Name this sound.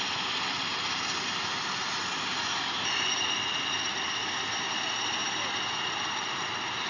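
aircraft engine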